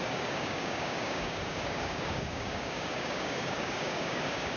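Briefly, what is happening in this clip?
Steady rushing noise of the river's flowing water, with an irregular low rumble of wind on the microphone.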